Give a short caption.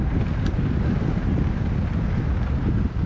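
Loud, steady wind rumble buffeting a helmet-mounted action camera's microphone as a mountain bike descends a dirt singletrack at speed, mixed with the rush of tyres on the trail.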